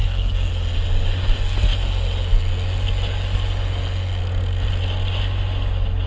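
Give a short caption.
Outboard motor of an open fishing boat running steadily under way, with a constant low hum and water rushing and splashing along the hull.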